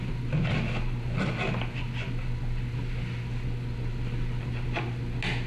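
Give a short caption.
Thin sheet-metal support brackets for an old-work electrical box being worked into a drywall opening: scattered metal clicks, scrapes and small knocks.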